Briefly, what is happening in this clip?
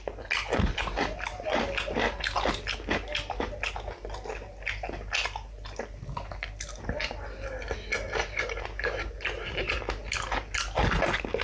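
Close-miked eating: a man chewing and biting with wet smacking mouth sounds, mixed with crunchy bites into a whole raw cucumber. The bites come as frequent, irregular sharp clicks.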